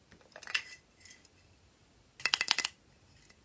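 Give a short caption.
Small mint tin being handled.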